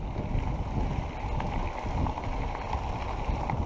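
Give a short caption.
Wind buffeting an action camera's microphone on a mountain bike riding a rough dirt road, with knobby-tyre rumble and frequent small jolts from the surface. The noise is low and heavy and swells and dips unevenly.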